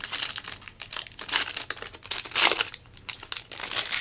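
Foil wrapper of a trading-card pack crinkling and tearing as it is ripped open by hand, in irregular crackly bursts that are loudest a little past halfway.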